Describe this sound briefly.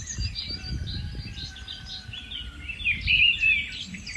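Songbirds singing in a continuous run of short chirping, warbling phrases.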